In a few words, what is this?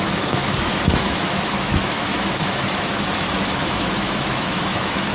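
background noise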